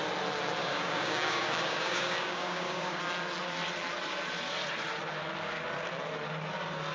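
Dirt-track race cars running laps as a pack, their engines overlapping in a steady, dense drone that fades slightly toward the end.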